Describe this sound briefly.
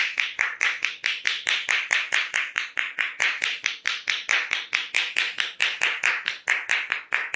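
Head-massage tapping.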